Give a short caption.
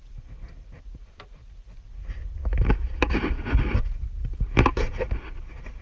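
Wind rumbling on the microphone aboard a small boat, with knocks and scrapes against the boat's side.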